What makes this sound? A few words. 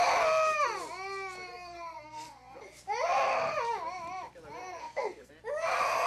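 baby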